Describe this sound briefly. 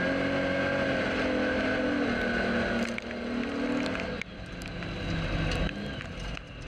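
Jaguar banger race car's engine heard from inside the stripped cabin, revving up and dropping back again and again as it races.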